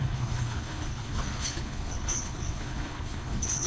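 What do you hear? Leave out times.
Interior of a New Flyer XDE60 hybrid articulated bus under way.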